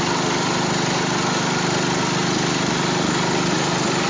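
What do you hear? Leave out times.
Small engine of a Massey Ferguson garden tractor running loud and steady as the tractor works in deep mud.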